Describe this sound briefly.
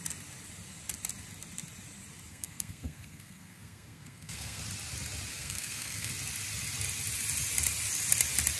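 TOMIX E231 series N-gauge model train running on its track: a steady rattle of wheels on the rails with many quick small clicks.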